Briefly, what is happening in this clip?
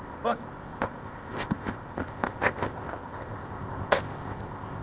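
A softball smacking into leather fielding gloves.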